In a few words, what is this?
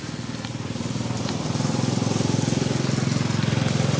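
vehicle engine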